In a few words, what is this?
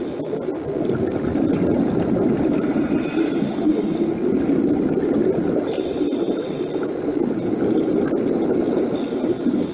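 scuba bubbles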